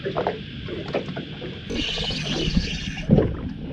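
Water lapping and slapping against the hull of a small open boat, with scattered light knocks and splashes.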